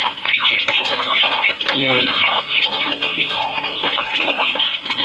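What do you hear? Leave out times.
Kampung chickens, young ones among them, calling in a coop: a steady stream of many short, high peeps mixed with clucks.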